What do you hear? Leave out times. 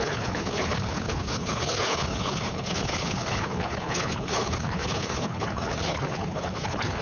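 Steady, loud rush of two passenger trains passing on adjacent tracks: wheels running on the rails and the air rushing between the coaches of the train going by close alongside. Heard from an open doorway of a moving train, with wind on the microphone.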